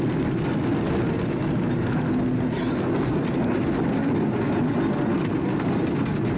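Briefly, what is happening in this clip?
Tram running along street track, heard from inside the car: a steady, even running noise of wheels on rail and the car's drive.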